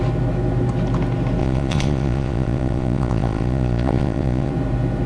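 Scattered clicks and taps at a computer's mouse and keyboard, the loudest about one and a half seconds in, over a steady low hum.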